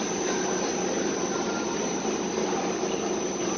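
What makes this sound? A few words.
machine hum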